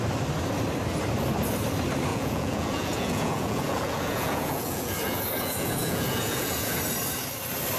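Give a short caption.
Double-stack intermodal freight train's container well cars rolling past: steady rumble and wheel-on-rail clatter.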